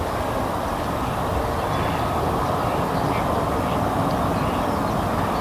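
Distant jet engines of an Airbus Voyager KC3 tanker on approach: a steady rumble and hiss growing slowly louder, with a few faint bird calls over it.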